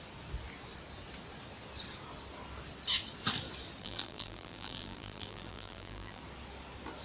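A freshly caught tilapia flopping and thrashing while it is handled and unhooked, heard as a quick, irregular run of slaps and rustles about three to six seconds in.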